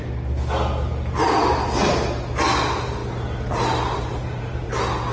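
A man breathing hard from exertion: a series of forceful, noisy exhalations and gasps about once a second. A steady low hum runs underneath.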